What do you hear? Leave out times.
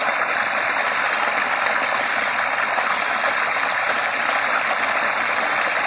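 Small waterfall: a shallow creek spilling over a rock ledge into a foamy pool, a steady splashing rush of water.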